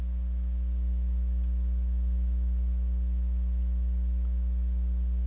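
Steady low electrical hum with several faint higher overtones, unchanging throughout: mains hum picked up by the recording setup.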